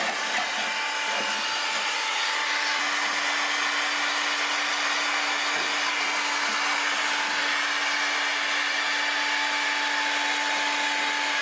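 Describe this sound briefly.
Makita heat gun running with a steady blowing hiss and hum.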